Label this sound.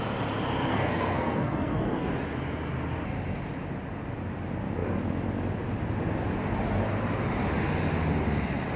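traffic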